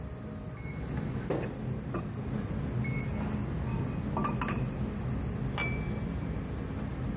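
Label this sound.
steel plate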